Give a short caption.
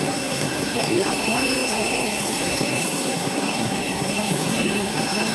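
Jet aircraft noise on the airport apron: a loud, even rush with several steady high-pitched whining tones over it.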